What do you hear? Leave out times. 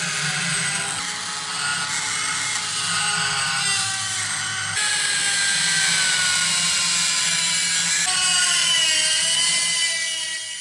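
A handheld rotary tool spinning an abrasive stone inside the eye of a steel hammer head, its pitch wavering as it loads.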